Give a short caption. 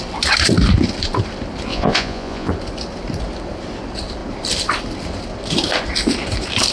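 Footsteps crunching and rustling through dry fallen leaves, with a few sharp wooden knocks as sawn boards are carried and handled.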